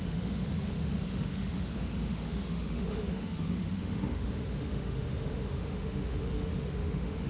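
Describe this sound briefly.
Interior of a CTA 5000-series rapid-transit car in motion: a steady rumble of wheels on rail and car body noise.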